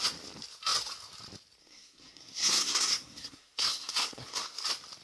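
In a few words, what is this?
shovel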